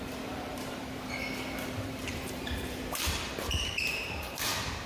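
Badminton doubles rally: a quick run of sharp racket hits on the shuttlecock about three to five seconds in, with short high squeaks of court shoes on the floor before and between them, in a large echoing hall.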